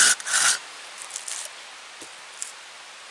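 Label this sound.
hand saw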